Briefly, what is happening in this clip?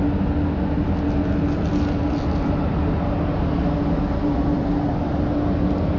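Paint spray booth's ventilation fans running: a steady hum with a held low tone and even air noise.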